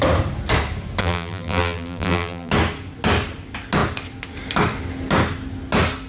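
Hammer blows on a tool at the top of a pickup's fuel tank, struck at a steady pace of about two a second. Each is a sharp knock, about fourteen in all.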